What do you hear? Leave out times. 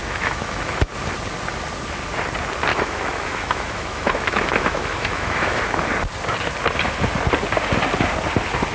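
Gunshots on an old film soundtrack: several sharp shots scattered through.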